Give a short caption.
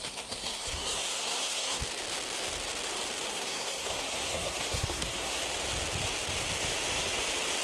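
Wonder Cones strobe volcano, a small F1 cone fountain firework, burning.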